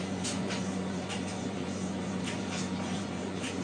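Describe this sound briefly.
Hotpoint front-loading washing machine in its wash cycle, the drum turning a wet towel: a steady motor hum with irregular light clicks.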